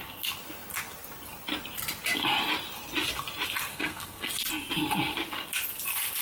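Close-up eating sounds: scattered clicks as food is picked from a plate with the fingers, then a crumbed prawn cutlet bitten and chewed, with a denser crunchy stretch near the end.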